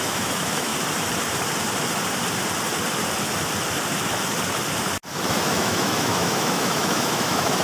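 Steady rush of stream water pouring over a small rocky cascade. The sound cuts out for a split second about four and a half seconds in, then carries on.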